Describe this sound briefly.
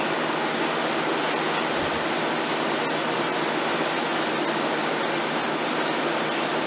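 Steady room noise: a constant, even hiss with a faint low hum beneath it, unchanging throughout and with no distinct events.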